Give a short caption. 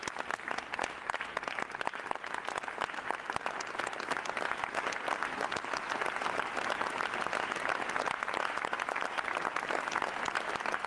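A large audience applauding in a concert hall, steady dense clapping.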